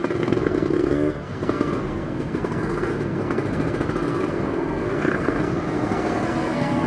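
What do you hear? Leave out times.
Kawasaki Ninja motorcycle with an Aitech aftermarket exhaust being ridden under acceleration.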